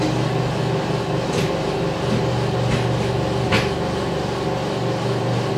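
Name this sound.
motor hum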